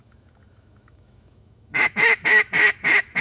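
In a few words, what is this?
duck call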